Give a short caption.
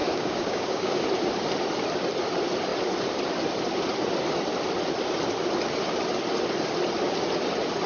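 Steady rain falling on tree leaves and grass, an even hiss that holds without a break.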